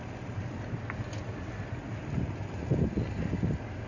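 A steady low engine hum with some wind noise, and a few soft knocks about three seconds in.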